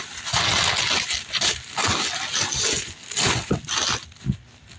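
Tissue paper rustling and crinkling as hands pull it open, in irregular bursts that die down near the end.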